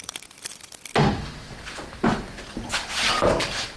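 Passenger door of a 1977 Chevrolet C10 being hung and fitted on its hinges by hand: three metal knocks and clunks about a second apart, with some scraping and rustling between them, starting about a second in.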